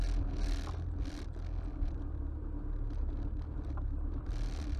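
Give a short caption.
Four-wheel-drive vehicle crawling over a rough, off-track desert route, heard from inside the cab: a steady engine drone and low rumble, broken by frequent short rattles and scrapes as it bounces along.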